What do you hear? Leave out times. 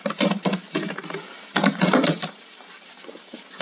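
Computer keyboard typing: quick runs of keystrokes in short bursts, with brief pauses between them.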